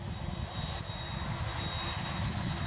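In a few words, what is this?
jet engine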